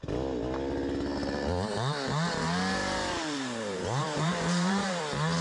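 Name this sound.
chainsaw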